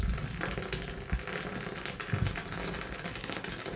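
Hot milk poured from a height in a thin, steady stream into a cup of coffee, splashing on the surface to raise froth.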